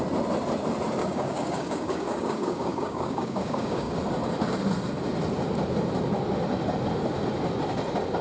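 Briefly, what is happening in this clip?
Freight train cars rolling past on the rails, the wheels clicking over the rail joints.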